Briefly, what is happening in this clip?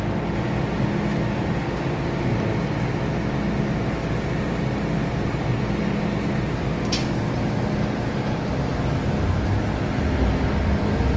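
Inside an MTR M-Train subway car: a steady hum while the train stands at the platform.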